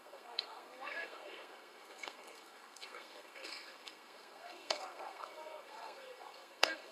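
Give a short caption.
Open-air pesäpallo field sound: scattered sharp knocks and a few distant shouts from players.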